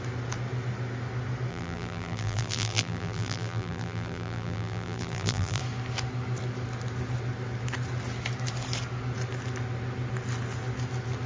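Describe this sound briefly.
Clear plastic record sleeves crinkling and clicking now and then as 45 rpm singles are handled.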